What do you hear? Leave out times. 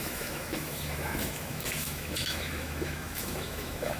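Eating sounds: wet mouth clicks and chewing, with scattered clicks of fingers mixing rice against a steel plate.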